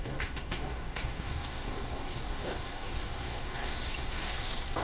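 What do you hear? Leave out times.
Ripe plantain slices frying in butter in a hot skillet.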